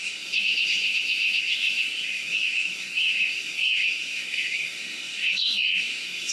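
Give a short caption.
Several songbirds singing and calling.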